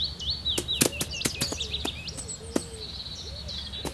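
Garden birdsong: small birds chirping in quick runs of short high notes, with a few light clicks and taps on top.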